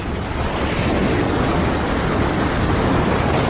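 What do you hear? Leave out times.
Outdoor nature ambience.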